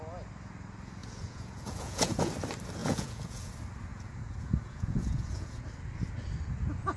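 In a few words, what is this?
horse hooves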